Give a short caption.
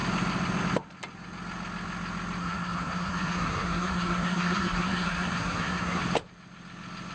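Diesel engine of a Hino 258 tow truck idling steadily.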